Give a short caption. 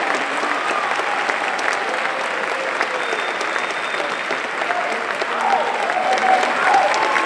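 Large crowd applauding, with scattered whoops and shouts rising above the clapping.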